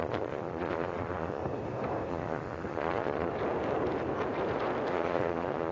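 Steady wind buffeting the microphone of a camera moving along a road, with the running noise of the vehicle carrying it underneath.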